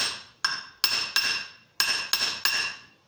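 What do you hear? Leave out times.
Hammer tapping a steel ball bearing down into the mouth of an annealed brass .50 BMG cartridge case set in a holed plate on an anvil, ball-swaging the mouth wider.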